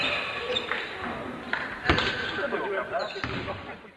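Sports hall sound: a basketball bouncing on the court floor, loudest about two seconds in, with a few lighter knocks and voices in the hall. The sound fades out at the end.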